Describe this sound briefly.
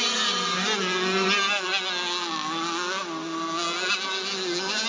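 Several remote-control racing powerboats running at speed together, their engines making a high buzzing whine whose pitch wavers up and down as they race round the course.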